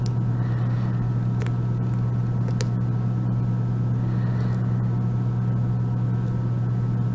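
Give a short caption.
Steady low hum, with faint, scattered clicks of a pick working the pins inside the six-pin brass cylinder of an Abus 34/55 padlock held under strong tension.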